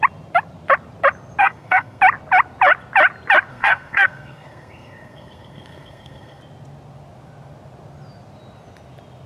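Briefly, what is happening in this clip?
Wild turkey calling: a few sharp single clucks spaced out.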